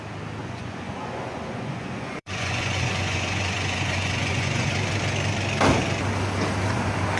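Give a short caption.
Street traffic and a steady engine hum.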